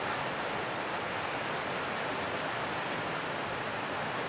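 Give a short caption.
Heavy rain falling on a metal roof: a steady, even hiss.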